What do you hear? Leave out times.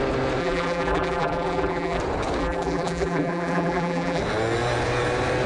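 Yamaha Passol scooter with a Jog engine under way.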